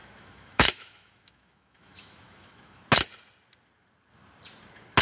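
Daisy Powerline 1911-style CO2 blowback BB pistol fired three times, single shots about two seconds apart, each a sharp pop.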